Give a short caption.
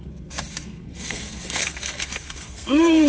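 A woman eating a sandwich in a car, against a steady low hum of the cabin: a food wrapper rustles with small scattered clicks.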